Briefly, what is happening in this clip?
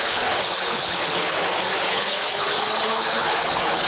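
Several circuit race cars running on the straight, their racing engines' exhaust notes overlapping in a loud, steady drone with slight rises and falls in pitch.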